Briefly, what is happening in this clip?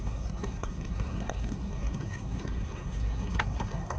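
A crowd of cats eating cooked rice off the ground: scattered small clicks and smacks of chewing and lapping, irregular and overlapping.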